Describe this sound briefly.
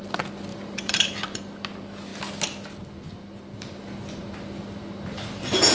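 Scattered clinks and clatters of a metal hand-press lemon squeezer and a bowl being handled and set down.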